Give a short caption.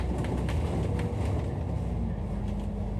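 Dennis Enviro500 MMC double-decker bus engine running, heard from on board.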